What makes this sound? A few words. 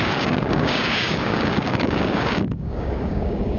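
car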